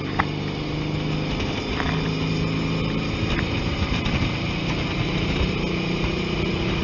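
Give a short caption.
Motorboat engine running under load while towing a skier.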